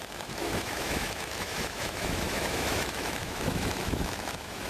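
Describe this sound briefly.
Gusty wind buffeting the microphone over a steady hiss of rain, rising and falling in strength.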